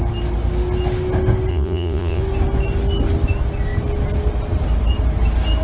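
Running sound inside a Hankyu 8000 series electric commuter car: a steady low rumble from wheels and track, with a motor whine slowly rising in pitch as the train picks up speed. The whine fades about four and a half seconds in, and a higher tone comes in near the end.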